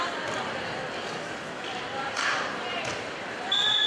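Gym crowd chatter with a couple of thuds of a volleyball bounced on the hardwood floor, then near the end a referee's whistle blast, one steady shrill tone, the signal for the serve.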